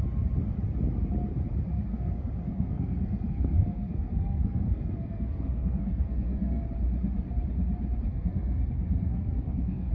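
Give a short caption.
Steady low drone of a grab-crane sand-and-gravel carrier's diesel engine as the ship passes along the canal, with a faint steady hum over the rumble.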